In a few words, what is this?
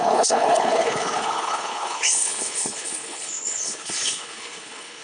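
macaque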